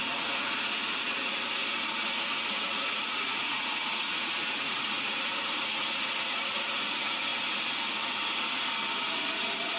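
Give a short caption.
Large sawmill band saw ripping a timber of cempaka wood lengthwise as it is pushed through on the feed table, giving a steady, even hiss of the blade cutting.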